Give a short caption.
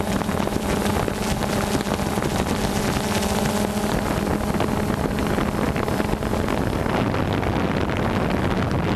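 DJI Phantom 2 quadcopter's motors and propellers humming steadily in flight, picked up by the GoPro mounted on it, with wind rushing over the microphone.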